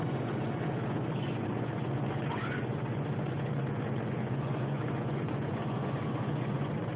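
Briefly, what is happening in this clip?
Steady, loud engine drone inside the cabin of an old Soviet-built aircraft in flight.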